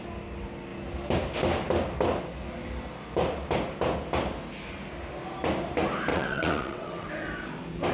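Loud bangs in quick runs of three or four, about three a second, over a steady low hum. A wavering tone rises and falls near the end.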